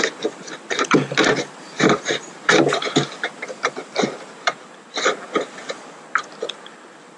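Worn-out sealant being picked and peeled by hand from the base of a metal vent fin on an RV roof: irregular scratchy scrapes and clicks that thin out near the end.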